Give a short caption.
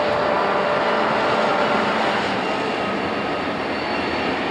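A line of six diesel-electric locomotives hauling a loaded grain train passes close by, their engines running with a steady whine over the rumble of the train.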